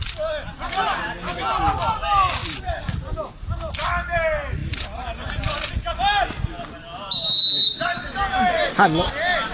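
Shouting voices across a football pitch, then one short, loud blast of a referee's whistle a little past halfway.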